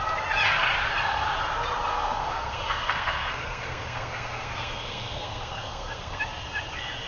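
Eastern wild turkey toms gobbling several times, a loud gobble about half a second in and more about two and a half seconds in and near the end.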